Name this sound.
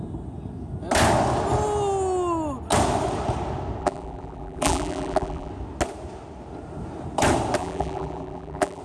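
fireworks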